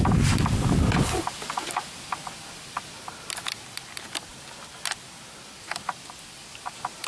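A loud, uneven low rumble that cuts off suddenly about a second in, followed by faint scattered clicks and ticks over a quiet background.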